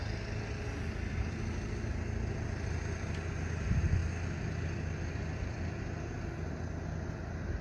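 Crew boat's engine running at idle, a steady low rumble that swells briefly about three and a half seconds in.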